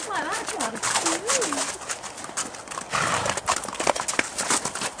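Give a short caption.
Welsh ponies' hoofbeats, a steady patter of many hoof strikes as they move about.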